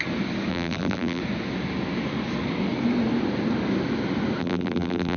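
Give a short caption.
The interior of a Metro light-rail car standing at a station, with the car's steady running hum.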